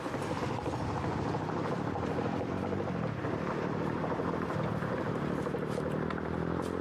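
Supermoto motorcycle engine running steadily at low revs, its pitch holding nearly even throughout.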